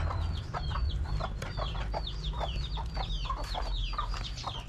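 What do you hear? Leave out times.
Chickens clucking and peeping.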